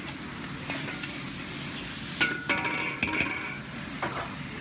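Pork and sauce sizzling in a hot pan as they are stirred together, with a metal utensil scraping and clinking against the pan. A short ringing scrape about two and a half seconds in is the loudest part.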